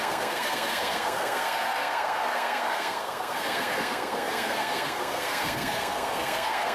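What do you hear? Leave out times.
Passenger train passing through a station at speed.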